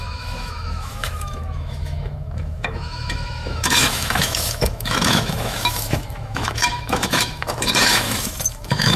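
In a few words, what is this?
livestock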